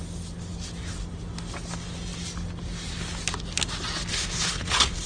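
Paper rustling as the pages and a small flip-up of a junk journal are handled and turned. It is faint at first, with several short, sharper rustles in the last two seconds, over a steady low hum.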